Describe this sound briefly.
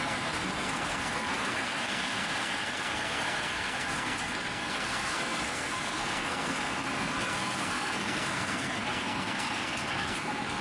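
Steady industrial din of a running angle-steel section rolling mill, its cooling bed and conveyors moving hot steel bars, with faint steady whines over the noise.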